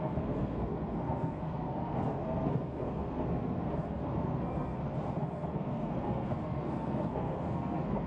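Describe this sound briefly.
Inside an SMRT C151 metro train car running along the line: the steady rumble and rattle of the car and its wheels on the rails, with faint short tones coming and going.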